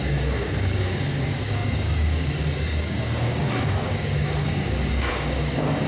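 Subway station ambience: a steady low rumble with a constant hiss, and a few brief rushing noises in the second half.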